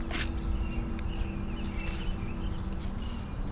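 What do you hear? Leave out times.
Eerie film soundscape.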